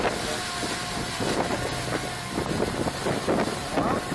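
DJI Mini 2 drone hovering close by, its propellers giving a steady whine, with gusts of wind buffeting the microphone.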